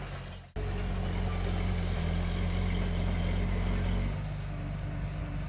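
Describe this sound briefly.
Diesel engines of earthmoving machines running, their engine speed stepping up and down.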